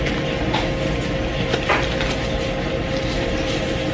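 A few light clicks and taps from handling a tablet screen protector and its packaging, over a steady faint hum.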